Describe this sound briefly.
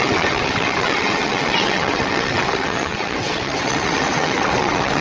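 Chennai MRTS electric local train running at speed along its elevated track, heard from the coach doorway: a steady rush of wheel-on-rail and wind noise.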